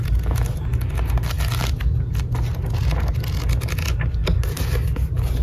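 Pages of a paperback book being flipped through by hand: an irregular run of quick papery rustles and flicks, with one sharper flick about four seconds in.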